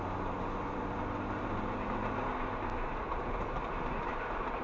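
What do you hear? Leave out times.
Passenger coaches of a train rolling steadily along the track, heard from inside a car driving alongside.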